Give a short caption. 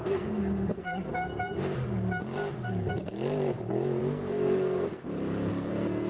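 Rally-raid car engine at full throttle, the revs repeatedly climbing and dropping through gear changes.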